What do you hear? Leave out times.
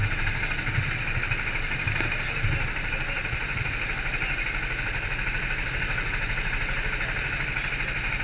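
Go-kart engine running, heard from a camera mounted on the kart itself.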